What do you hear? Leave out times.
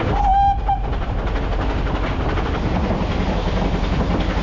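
Narrow gauge steam train running, heard from an open coach: a steady rumble and clatter of the wheels and coach. Three short whistle tones sound over it.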